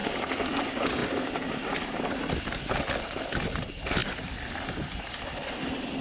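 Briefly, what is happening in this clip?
Mountain bike rolling fast down a dirt and gravel singletrack: tyres running over the dirt, with the bike knocking and rattling over bumps.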